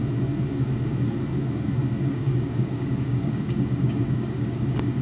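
A steady low hum, with a faint click about five seconds in.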